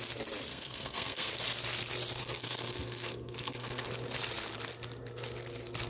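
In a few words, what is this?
plastic bag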